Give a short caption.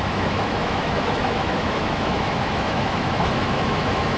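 Tractor-mounted snow blower running steadily under load, its engine droning low and the blower churning snow and throwing it up the chute into a truck's container.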